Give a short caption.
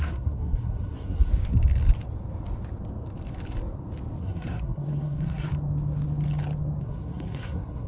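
Fishing reel and line being handled by hand to clear loose, tangled line: scattered small clicks and scrapes.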